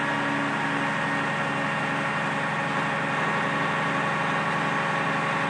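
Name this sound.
truck engine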